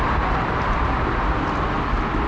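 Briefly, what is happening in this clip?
A train passing.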